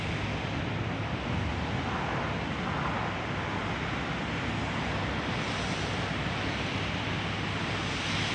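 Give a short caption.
Wind buffeting the microphone over the steady low drone of a diesel construction-machinery engine running during a crane lift.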